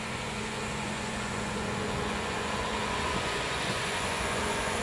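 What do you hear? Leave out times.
RA3 diesel railbus running past close by, its engine hum and its wheels clattering over the rail joints.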